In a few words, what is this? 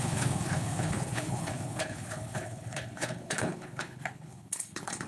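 hand tools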